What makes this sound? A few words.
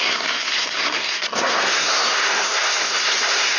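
arc welder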